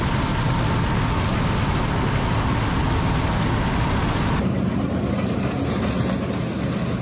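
Combine harvester running through a corn field, heard close to its corn head as the stalk stompers flatten the stalks: a steady, loud machine noise with a low rumble. The sound changes abruptly about four and a half seconds in.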